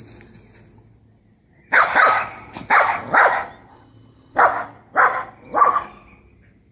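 Small dog barking: a quick run of about four barks, then three more evenly spaced about a second later.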